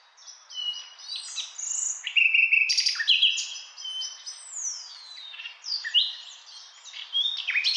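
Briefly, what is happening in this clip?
Nightingale singing.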